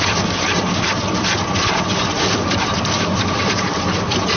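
Hands kneading sticky pizza dough on a floured wooden cutting board: a faint, irregular run of soft pats and presses.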